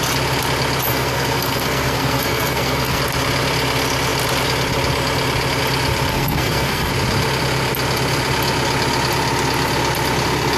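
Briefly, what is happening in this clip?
An engine running steadily at idle, with a few short clicks and knocks over it.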